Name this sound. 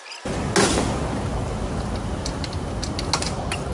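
motorcycle engine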